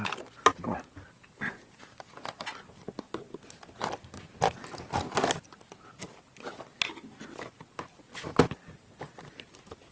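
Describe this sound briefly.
Screwdriver prying and scraping at the plastic case of a laptop AC power adapter: irregular clicks, scrapes and creaks of plastic as the tightly held case is worked at.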